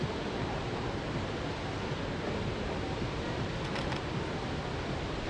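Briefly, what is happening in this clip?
Steady rushing outdoor ambience with no single clear source.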